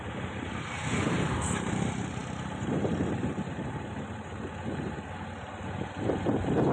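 JCB backhoe loader's diesel engine running as the machine drives along, growing louder near the end as it comes close.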